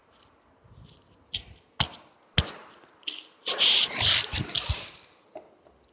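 Handling noise: a few sharp knocks and clicks, with a burst of rustling in the middle, as objects are moved about on a kitchen counter.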